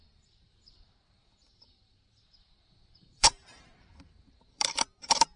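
A single sharp air rifle shot about three and a half seconds in, the loudest thing here, striking a jackdaw, followed about a second and a half later by a quick run of sharp clicks.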